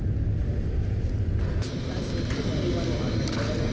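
A steady low outdoor rumble with faint voices in the background.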